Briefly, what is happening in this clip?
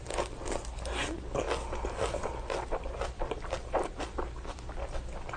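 Close-miked chewing of raw salmon sashimi wrapped in crisp salad greens.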